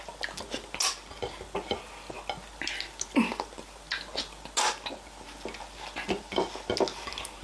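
Close-miked eating by hand: irregular wet smacks and clicks of lips, chewing and fingers working fufu in okra soup, with two sharper smacks about a second and a half and four and a half seconds in.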